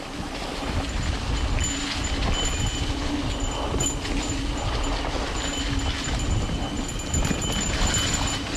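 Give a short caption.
Mountain bike rolling down a dirt trail covered in dry leaves: a steady rumble of the tyres over leaves, dirt and roots, with a steady low hum under it.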